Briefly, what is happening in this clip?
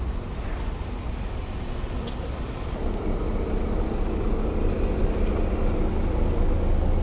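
Outdoor parking-lot ambience.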